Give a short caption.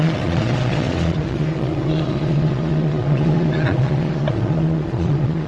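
A Lagoon 440 sailing catamaran's twin inboard diesel engines running steadily under way: an even low hum under wind and water wash, with a couple of light clicks.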